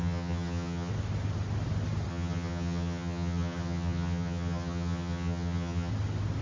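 Mercury 225 outboard running at a steady speed as the boat travels, a constant low drone under a steady hiss of wind and water.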